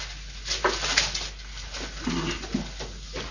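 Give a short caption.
Felt-tip marker writing on flipchart paper: short, irregular scratchy squeaks of the pen strokes.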